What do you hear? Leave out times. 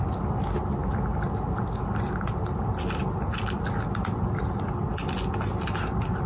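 A domestic cat eating from a small bowl, chewing and crunching its food in irregular clusters of short clicks over a steady low hum.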